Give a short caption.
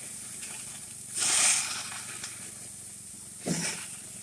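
Hamburger patties sizzling over open flames on a gas grill, with fat flaring in the fire. A few sharp clicks and scrapes of a metal spatula on the grate cut through the steady hiss.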